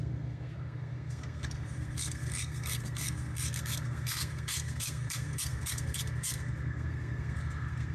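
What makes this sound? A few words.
aerosol spray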